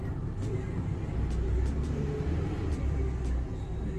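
A steady low rumble of background noise, with faint voices and a few light clicks.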